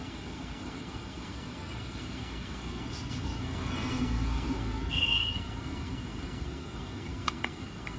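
A low rumble swells and fades over a few seconds, loudest about four to five seconds in, over a steady low background hum. A few faint clicks come near the end.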